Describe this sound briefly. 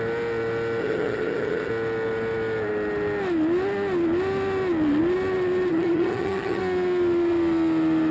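2008 Yamaha YZF-R6 racing engine (inline-four) at high revs, heard onboard.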